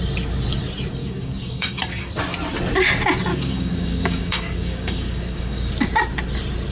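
Metal spoon and fork clinking against an enamel plate during a meal of fish and rice: a handful of short, sharp clinks spread out over several seconds.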